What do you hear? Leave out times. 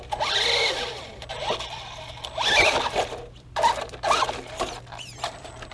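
Traxxas Stampede 4x4 VXL RC truck's brushless electric motor whining in repeated throttle bursts, rising and falling in pitch. Its tyres crunch over pebbles and rock, making many short clicks.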